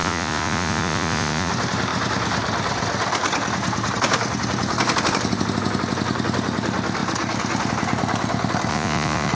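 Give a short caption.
Jiangdong single-cylinder direct-injection diesel engine running steadily with its rapid, even firing pulse.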